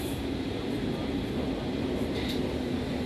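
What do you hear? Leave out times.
Berlin U-Bahn train running with a steady rumble and a low motor hum that slowly falls in pitch, with a few faint clicks.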